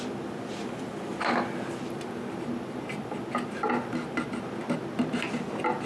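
A small hand roller worked back and forth over thin glued inlay stringing to press it into its groove, giving irregular light clicks and knocks that start about three and a half seconds in. Before that comes a single sharp knock about one and a half seconds in, over a steady low hum.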